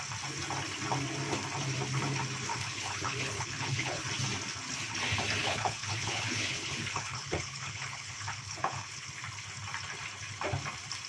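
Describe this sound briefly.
Pigeon frying in hot oil in a lidded pot: a steady sizzling hiss with scattered crackles and pops.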